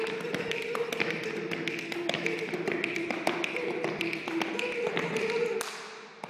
sequenza di bodypercussion javier romero presso il cinquecentesco odeo cornaro